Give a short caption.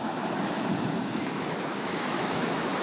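Ocean surf breaking and washing up a sandy beach: a continuous rush of waves that swells and eases slightly.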